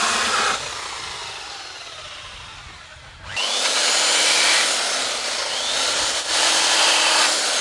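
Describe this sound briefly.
Electric power tools working timber boards in two long stretches.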